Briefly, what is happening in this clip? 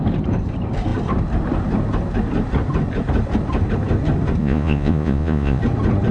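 Running noise of a narrow-gauge Bagnall 0-4-0 saddle tank steam locomotive climbing a grade: a steady, rhythmic clatter of wheels on rail.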